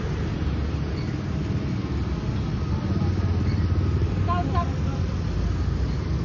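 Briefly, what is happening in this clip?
Street traffic rumbling steadily, with people talking in the background.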